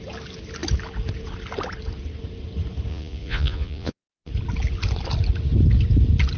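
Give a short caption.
Shallow water sloshing and splashing, with scattered small clicks of handling a hand line and hook.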